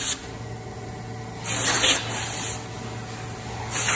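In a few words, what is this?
air blow gun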